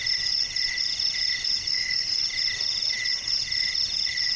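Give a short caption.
A chorus of night insects, chiefly crickets, chirring in several steady layered tones, some of them pulsing evenly.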